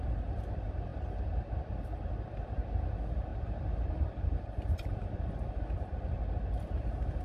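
Steady low rumble heard inside a parked car's cabin, with a couple of faint light clicks about halfway through.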